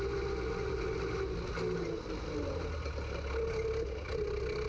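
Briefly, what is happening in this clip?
Zetor 4011 tractor's four-cylinder diesel engine running under load, heard close up from the tractor itself.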